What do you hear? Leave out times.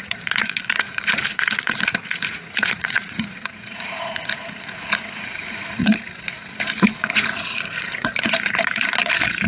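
Water spray and splashes striking an action camera on a banana boat towed at speed through a jet ski's wake: an irregular run of sharp clicks and knocks over a rushing background.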